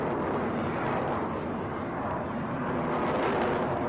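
Jet aircraft flying low at an air show: loud, steady engine noise without a clear pitch, holding level throughout.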